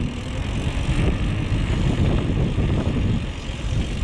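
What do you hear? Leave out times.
Loud, steady wind rushing over an action camera's microphone while a mountain bike rolls along a paved road, with tyre rumble underneath.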